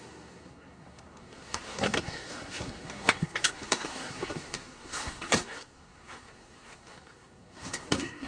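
Car door being opened and handled from inside a parked car: a run of clicks and knocks, ending in a door shut about five and a half seconds in, the loudest sound. A few more clicks follow, then a low steady rumble starts near the end.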